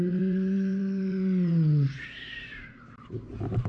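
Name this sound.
man's voice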